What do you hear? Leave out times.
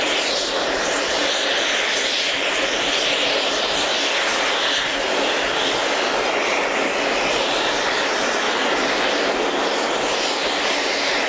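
Loud, steady rush of wind and train running noise, heard with the microphone held out of a carriage window on a steam-hauled train at speed.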